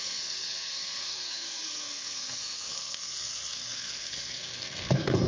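Electric drill boring through a plastic PVC pipe cap: a steady high-pitched whine whose pitch sags slightly as the bit cuts. A few sharp clicks come about four and a half seconds in.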